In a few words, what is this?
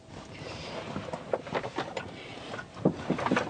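handling noise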